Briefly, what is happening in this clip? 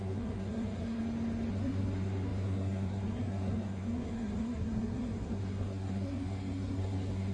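YORK screw chiller with a variable-speed drive running: a steady machine hum with one strong held tone, and a lower hum that fades and comes back several times.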